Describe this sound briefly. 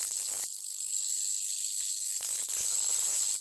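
High-voltage arc drawn between the electrodes of a 75 kV X-ray transformer run on about 40 volts.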